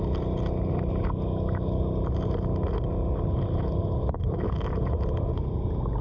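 Small gas engine and pump of a 2.5-inch suction dredge running steadily, heard underwater through the water and the hose. Gravel clicks and rattles as the nozzle sucks up streambed material.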